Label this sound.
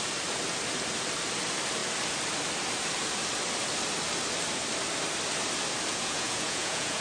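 waterfall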